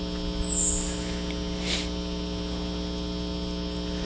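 Steady electrical mains hum in the sound system, with a brief soft hiss about a second in.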